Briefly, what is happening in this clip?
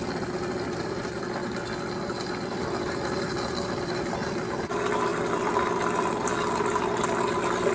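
Vitamix blender running on low, churning basil, pine nuts, garlic and olive oil into pesto.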